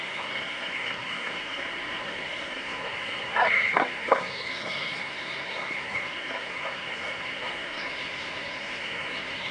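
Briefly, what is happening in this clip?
Frogs calling.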